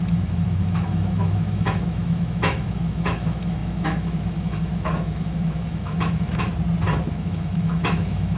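Wheeled tractor's diesel engine running steadily at idle, with irregular sharp clicks and ticks over it, about one or two a second.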